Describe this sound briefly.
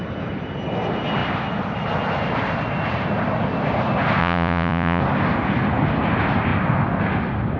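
Gulfstream business jet's twin rear-mounted turbofans at takeoff power on the takeoff roll.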